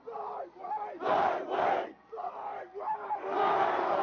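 A football team in a tight huddle shouting a chant: single shouted calls answered by loud group yells from the players, twice about one and a half seconds in, then a longer group yell building near the end as the huddle breaks.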